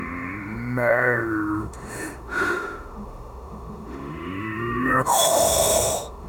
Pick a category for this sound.
Sound effects > Human sounds and actions